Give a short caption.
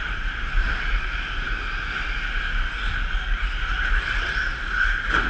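Electric 4x4 short-course RC trucks racing around a dirt track, their motors and drivetrains making a steady, high-pitched whine.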